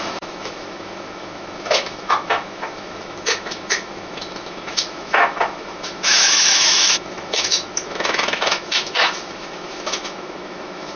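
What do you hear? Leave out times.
Small kitchen handling sounds: a metal spoon scraping and tapping in a glass jar and glass bowl, with scattered clicks and knocks of jars and lids.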